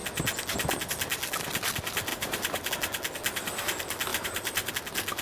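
Rapid, even ticking with a steady rhythm, with a faint high chirp or two.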